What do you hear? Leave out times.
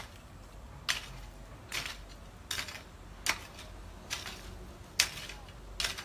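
A hoe chopping into grassy soil.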